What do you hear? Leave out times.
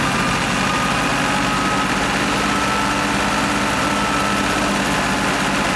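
Batala wheat thresher running off the PTO of a New Holland Fiat 480 tractor while wheat is fed in: the drum and belts give a steady whine that slowly rises in pitch over the tractor's diesel engine working under load.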